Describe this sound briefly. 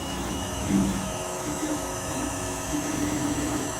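Lulzbot TAZ 3 3D printer running a print, its stepper motors whining in quickly shifting, wavering pitches as the print head and bed move.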